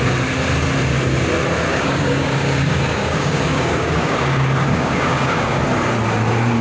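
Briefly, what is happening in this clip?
Off-road 4x4's engine revving, its pitch rising and falling, as the truck ploughs through deep water with a constant rush of splashing spray.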